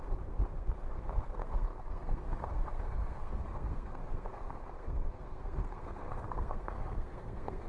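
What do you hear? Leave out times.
Lectric e-bike riding along: a steady rush of tyre noise with fine crackle from the road surface, over a low wind rumble on the microphone.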